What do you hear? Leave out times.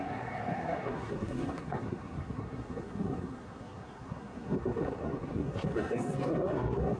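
Mobile crane's diesel engine running at raised revs to work the hoist.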